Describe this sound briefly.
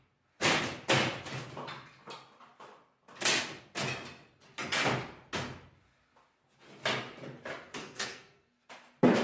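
Wooden ceiling boards and battens being knocked and pried loose from below with a long steel pry bar during ceiling demolition: repeated sharp knocks and bangs in irregular clusters with short pauses between them.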